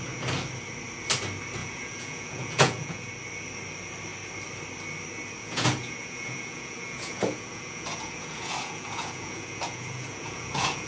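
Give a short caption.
Irregular clicks and knocks of hands and a tool on the plastic parts of a split air conditioner's indoor unit being taken apart.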